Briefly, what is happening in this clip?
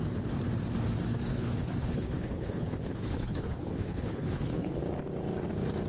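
Many distant motorcycles running in a group, a steady low engine drone with wind buffeting the microphone.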